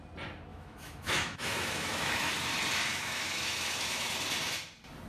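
A knock, then compressed air hissing steadily from a pneumatic tyre-changing machine for about three seconds, cutting off suddenly.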